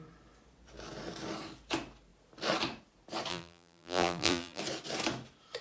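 A stick of charcoal scraping across a canvas in a run of short, scratchy strokes, about half a dozen, from about half a second in.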